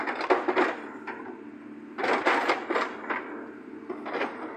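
Irregular metallic clanks and knocks from an excavator at work pulling out stumps for road widening, coming in uneven clusters with a short lull partway through.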